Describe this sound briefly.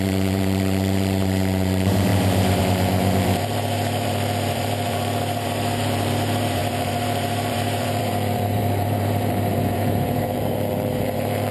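Mini trike's engine and propeller running steadily at high power through the takeoff climb.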